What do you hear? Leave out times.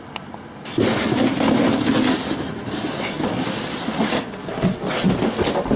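Cardboard packaging being handled and opened.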